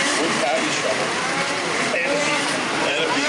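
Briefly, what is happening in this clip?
Overlapping voices over a steady, noisy din of snowmobile engines running.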